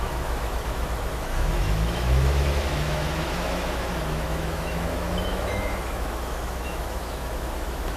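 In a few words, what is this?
wind chime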